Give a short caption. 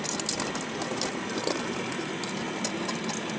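Underwater sound inside a wire crab pot: a steady low mechanical hum, with many sharp clicks and ticks scattered over it from crab shells and legs knocking against each other and the wire.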